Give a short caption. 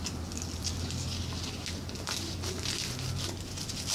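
A roll of hook-and-loop tape being handled and pulled out: scattered light crinkles and ticks throughout.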